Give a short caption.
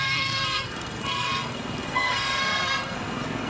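BB303 diesel-hydraulic locomotive sounding its horn.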